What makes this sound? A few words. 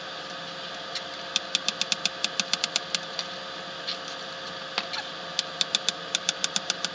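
knife chopping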